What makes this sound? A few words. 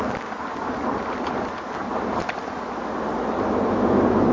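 car interior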